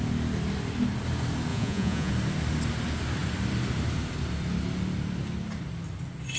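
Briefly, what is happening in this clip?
Arc welding on a steel car exhaust pipe: a steady crackling hiss over a low hum.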